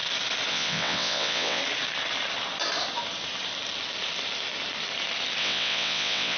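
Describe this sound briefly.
Vegetables sizzling hard in a steel wok over a propane burner while a metal spatula stirs them.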